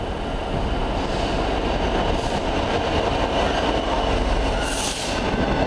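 British Rail Class 66 diesel locomotive, with its two-stroke V12 engine running, passes close with a train of bogie hopper wagons, followed by the steady rumble of the wagons rolling by. There is a brief hiss about four and a half seconds in and a few sharp wheel clicks near the end.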